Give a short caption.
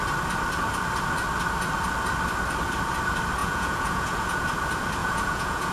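Steady hum with faint, regular ticking.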